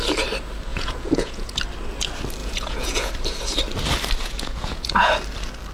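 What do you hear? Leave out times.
A person biting and chewing food close to a clip-on microphone, in irregular bursts of mouth noise.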